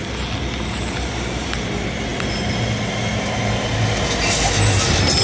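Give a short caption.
Mack automated side-loader garbage truck pulling up, its diesel engine running and air brakes hissing, as its hydraulic arm grips a wheeled trash cart, lifts and dumps it and sets it back down.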